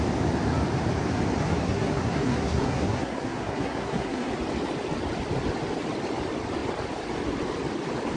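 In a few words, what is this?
flowing water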